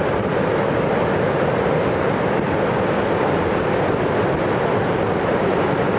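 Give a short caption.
Mountain river in high water rushing over rapids.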